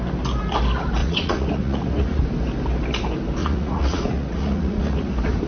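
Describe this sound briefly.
Close-up eating sounds of a person chewing rice and soupy beef sinigang by hand: wet chewing, lip smacks and mouth clicks.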